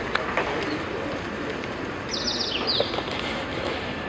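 Steady outdoor background noise with a bird chirping twice in quick succession, two short falling calls a little past two seconds in, and a few sharp clicks of shoes on pavement.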